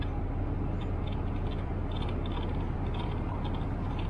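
City bus standing still with its engine idling, heard from inside: a steady low rumble with faint ticking about twice a second. Near the end comes a sudden loud hiss of air, typical of the bus's air brakes or doors venting.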